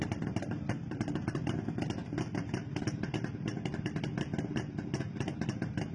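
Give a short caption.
Jawa/Yezdi two-stroke motorcycle engine idling steadily with a quick, even exhaust beat.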